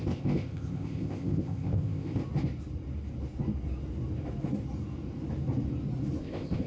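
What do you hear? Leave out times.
Passenger train running at speed, heard from inside the carriage: a steady low rumble of the wheels on the rails, with irregular clacks over the rail joints.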